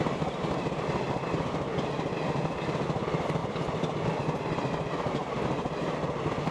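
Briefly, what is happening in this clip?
Indian Railways passenger train coaches passing close by, a loud, steady noise of wheels running on the rails.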